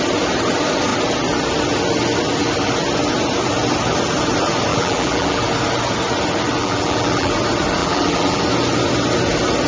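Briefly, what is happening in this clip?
Wire descaling and polishing machinery of a welding-wire production line running.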